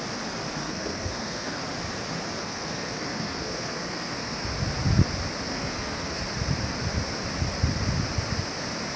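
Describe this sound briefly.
Steady rushing of river water running among granite boulders in a narrow gorge.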